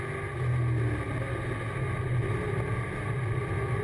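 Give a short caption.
Dirt-track race car's engine at racing speed, heard loud from inside the cockpit. The throttle opens and eases in a regular cycle.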